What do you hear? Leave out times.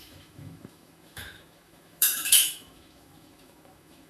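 Short scrapes and clinks of kitchen utensils at a nonstick dosa tawa.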